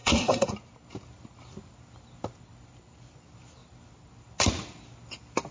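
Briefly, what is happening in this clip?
Snow & Nealley axe chopping kindling on a wooden chopping block.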